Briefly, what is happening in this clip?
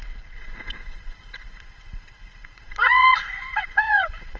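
Low wind rumble on the microphone with scattered knocks and clicks from a moving, handled camera.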